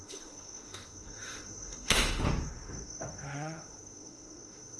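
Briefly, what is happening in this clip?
A steady high-pitched, insect-like drone.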